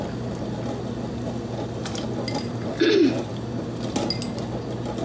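Soft squelching and faint clinks as sliced sour bamboo shoots are dropped by hand from a bowl into a pot of broth, with one short louder sound about two and a half seconds in.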